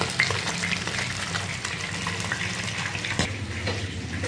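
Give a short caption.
Pieces of marinated fish frying in hot oil in a pan, a steady sizzle with scattered small crackles.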